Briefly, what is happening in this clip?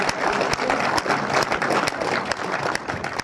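Crowd applauding, many separate hand claps standing out.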